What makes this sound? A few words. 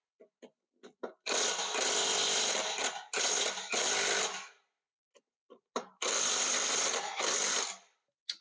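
impact wrench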